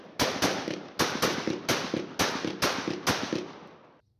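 Semi-automatic shotgun fired rapidly, about six sharp shots roughly two a second, each with a short decaying echo. The sound cuts off abruptly about four seconds in.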